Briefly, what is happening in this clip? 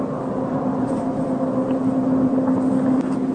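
A steady low hum from an unseen distant source, holding one low tone with fainter higher tones above it, which the man recording it likens to a factory at work.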